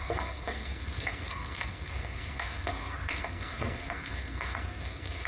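Wooden spatula stirring and scraping grated coconut as it dry-roasts in a nonstick frying pan: faint, irregular scratches and light taps, several a second.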